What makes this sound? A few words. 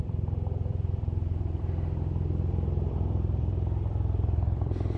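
rumble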